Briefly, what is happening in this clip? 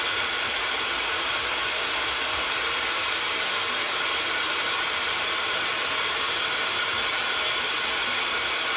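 Embossing heat gun blowing steadily, a fan's even rush with a faint whine, as it melts embossing powder on stamped cardstock.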